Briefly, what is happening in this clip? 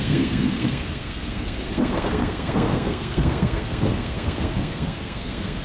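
Steady heavy rain with thunder rumbling low throughout.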